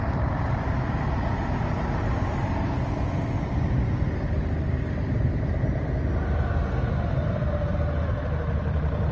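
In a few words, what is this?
vehicle engine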